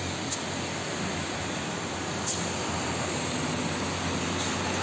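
Steady road traffic noise of concrete mixer trucks and motorcycles driving past, an even hiss over a low engine drone.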